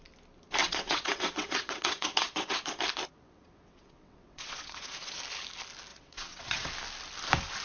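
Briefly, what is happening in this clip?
Kitchen food-preparation handling sounds.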